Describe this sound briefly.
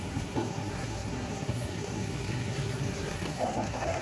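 Steady traffic rumble of a busy street.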